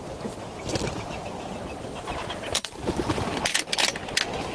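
Wood pigeon's wings clapping as it flies in: one sharp clap a little before three seconds in, then a quick run of sharp claps around four seconds.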